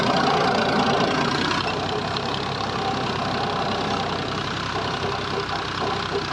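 Tractor diesel engine running steadily under load while pulling a two-bottom mouldboard plough through soil, heard from the driver's seat. It eases off slightly about one and a half seconds in.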